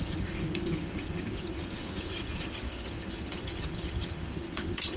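Small steel vise parts being handled in a metal tray: a few faint clicks and one sharper metallic click about five seconds in, over a low steady hum.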